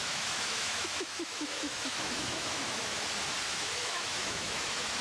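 Steady loud rushing noise of running water. It dips briefly a little after a second in, when a few faint, short, falling chirps are heard.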